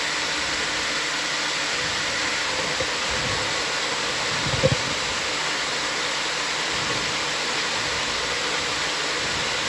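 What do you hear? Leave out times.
Steady hiss and hum of equipment and ventilation in an ROV control room.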